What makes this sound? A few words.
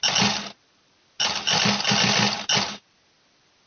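sewing machine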